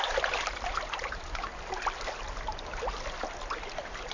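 Lake water lapping and splashing against the side of a canoe, a steady run of small trickling, gurgling splashes, over a low rumble of wind on the microphone.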